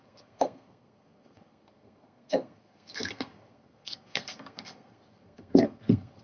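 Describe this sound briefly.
Irregular short clicks, crackles and rustles of hands handling cardstock and a small craft magnet, peeling its adhesive backing and pressing it down.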